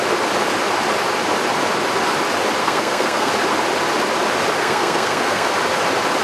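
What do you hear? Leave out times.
Steady rushing of a waterfall and stream pouring over rocks.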